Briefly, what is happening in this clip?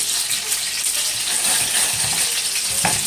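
Food sizzling in pans on a gas hob: a steady frying hiss.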